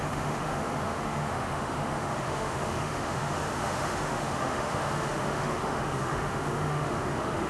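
Steady road and engine noise of a car driving in city traffic, heard from inside the cabin through a dashcam microphone: an even rumble with a low hum.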